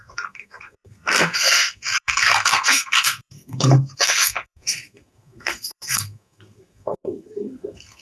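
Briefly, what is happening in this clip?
Scissors cutting through a sheet of red craft paper: runs of crisp snips and paper crackle come in bursts with short pauses between them as the paper is turned and repositioned.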